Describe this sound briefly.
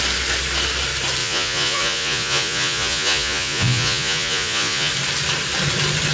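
Small battery-powered geared DC motor of a homemade toy tractor running steadily as it drives its wheels across a laminate floor, a faint, even whirring hiss with a low hum beneath.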